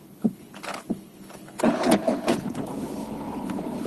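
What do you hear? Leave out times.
Tata Nano on the move: road and running noise.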